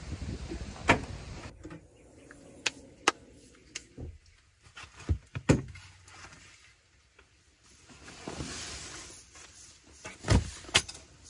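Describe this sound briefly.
Camping gear being handled in a car's cargo area: rustling with scattered knocks and thumps as a plastic cooler and fabric-covered bags are shifted and set down.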